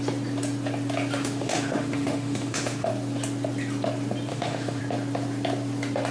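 Spatula scraping and tapping inside a plastic mixing container as thick cold-process soap batter is scraped out into the mould, in a run of irregular clicks and knocks. A steady low hum sits under it.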